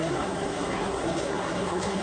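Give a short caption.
Reef aquarium water circulating, a steady trickle with faint drips, over a steady low hum.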